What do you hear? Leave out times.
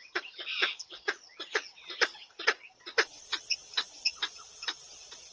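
Purple gallinule calling.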